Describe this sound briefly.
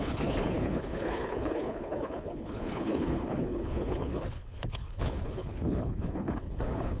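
Snowboard sliding and scraping over chopped-up groomed snow at speed, a steady rushing scrape mixed with wind buffeting the action camera's microphone.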